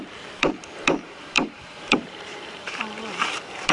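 Hammer driving nails into a plywood board, sharp blows about two a second: five strikes, a pause of nearly two seconds, then another near the end.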